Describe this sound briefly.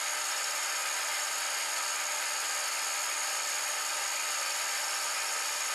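Metal lathe running at a steady speed with a high whine, while a carbide-tipped boring bar cuts the inside of a spinning brass ring.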